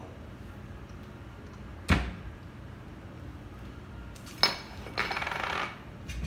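Metal knocks and clinks from handling a Flair 58 manual lever espresso maker: a sharp knock about two seconds in, another about four and a half seconds in, then a brief rattling.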